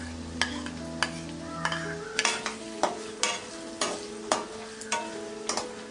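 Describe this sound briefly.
Chopped onions sizzling as they hit hot oil in a kadhai, with a metal spoon and spatula clacking against the bowl and the pan in sharp, irregular clicks as the onions are knocked in and stirred.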